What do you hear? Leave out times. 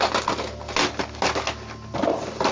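Scattered sharp clicks and short rustles.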